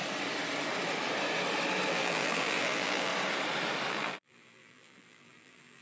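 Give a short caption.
Articulated lorry running, a loud steady engine and mechanical noise that builds slightly.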